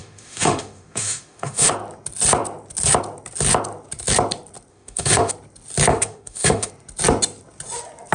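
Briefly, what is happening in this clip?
Large knife chopping onions on a wooden cutting board.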